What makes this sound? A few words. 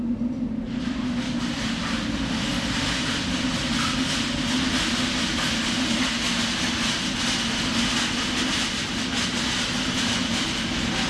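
machinery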